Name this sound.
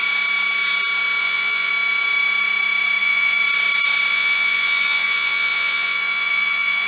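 planer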